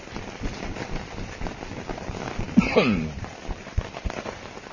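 Rain pattering on a camper van's awning canvas overhead, a steady hiss with many small irregular taps. A brief voice sound comes about three seconds in.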